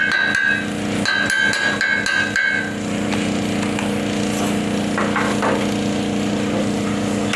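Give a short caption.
Work with a cordless drill/driver on the bolts of a steel boat-trailer frame.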